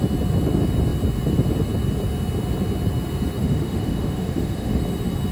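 Steady drone of rooftop HVAC machinery, a rushing, rumbling noise like running fans, with a faint steady high tone over it.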